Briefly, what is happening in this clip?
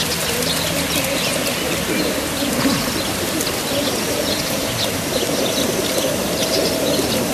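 Many crated racing pigeons cooing together in a low, continuous murmur, with small scratching clicks among them.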